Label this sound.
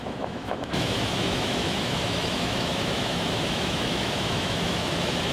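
boiling pot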